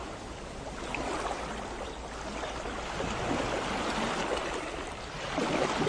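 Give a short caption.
Wet squid pieces being stirred and turned with a silicone spatula in a glass bowl.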